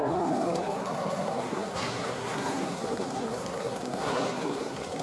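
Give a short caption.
Water running and bubbling in aerated live-fish holding tanks.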